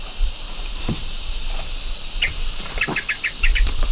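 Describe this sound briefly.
Steady high-pitched drone of jungle insects.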